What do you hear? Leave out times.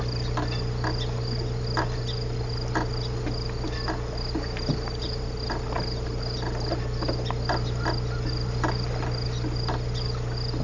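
Insects singing.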